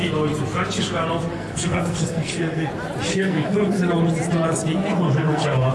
Soundwalk along ul. Mikołajska from Rynek Główny (Main Square) to Mały Rynek, a local Pierogi Festival happening there.